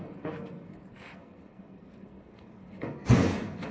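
Knocks and thuds of a motorcycle being rolled off a truck bed onto a metal loading ramp, with one loud thump about three seconds in.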